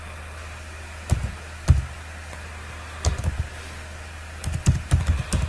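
Typing on a computer keyboard: two single keystrokes, then two quick runs of key clicks about three and five seconds in, over a low steady hum.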